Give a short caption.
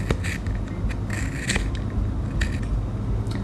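A 2B drawing pencil being sharpened in a small handheld sharpener with a clear shavings box: a run of short, irregular scraping strokes as the blade shaves the wood, with a few sharp clicks.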